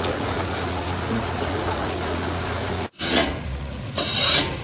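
Chapli kebabs sizzling in oil on a large flat iron tawa, a steady frying hiss. It breaks off suddenly about three seconds in, and a short louder rush of noise follows near the end.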